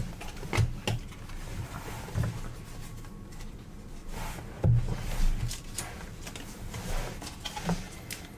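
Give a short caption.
Trading cards being handled and flipped through one at a time, making irregular light clicks and taps as cards slide over each other and are set down on the table.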